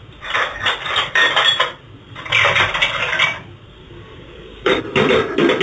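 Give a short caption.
A spoon scraping and clinking against a non-stick kadai as a lump of ghee is pushed around in it, in several short bursts.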